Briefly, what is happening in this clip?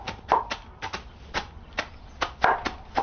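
Cleavers chopping leafy greens on a wooden board.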